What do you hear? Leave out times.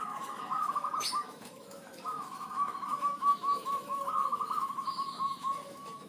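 Zebra doves (perkutut) singing back and forth: repeated short trilled cooing phrases, with a row of softer low coos between.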